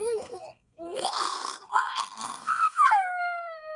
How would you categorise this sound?
Speech > Solo speech